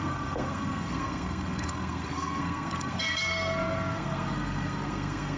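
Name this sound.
engine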